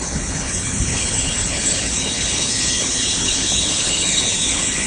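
Steady outdoor background noise: an even high hiss with a couple of faint knocks about one and two seconds in.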